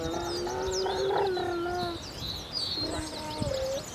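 Small songbirds chirping and twittering continuously in quick, high calls. Over them, a loud, drawn-out pitched call starts just after the beginning and holds steady for about two seconds. A shorter call that steps up in pitch follows near the end.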